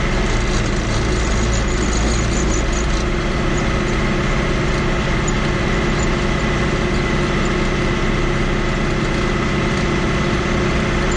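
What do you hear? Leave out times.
Fiat 80-90 DT tractor's diesel engine running steadily at road speed, heard from inside the cab.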